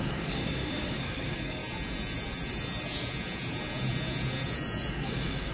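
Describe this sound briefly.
Coil tattoo machine buzzing steadily as it works the needle into the skin.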